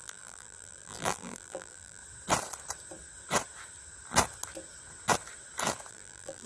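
Steel striker scraped hard down a ferro rod over birch bark, about six quick rasping strikes at uneven intervals, throwing sparks to light the bark. A short voice-like sound comes right at the end.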